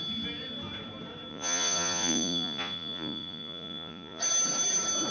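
A telephone ringing, in three rings about two and a half seconds apart, played back as a recorded effect over loudspeakers, with voices underneath.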